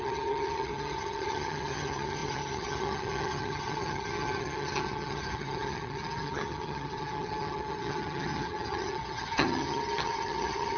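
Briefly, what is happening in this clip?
Hydraulic pump of a Ford F-550's Switch-N-Go hooklift system whining steadily under load as it hoists the tilted bed carrying a compact track loader. The truck's engine runs underneath, and there are a few short clanks.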